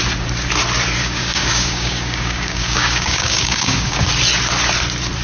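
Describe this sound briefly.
Gloved hands squeezing and rubbing dish sponges packed with powdered detergent: a continuous gritty crackling.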